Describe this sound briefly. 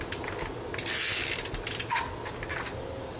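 Trials bike hopping and landing on concrete and pallet obstacles: a dense run of sharp knocks, clicks and rattles with a few brief squeaks.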